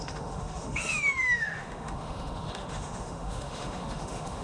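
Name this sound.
buzzard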